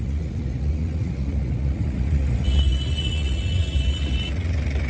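Steady low rumble of a car driving, heard from inside the cabin. A high, steady tone sounds over it for about two seconds near the middle.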